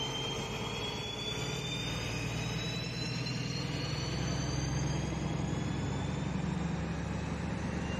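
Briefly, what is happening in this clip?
Two DB class 218 diesel-hydraulic locomotives with MTU 12V 956 TB 11 engines pulling away under power with an Intercity train. A deep engine rumble carries high whines that rise in pitch as they accelerate past.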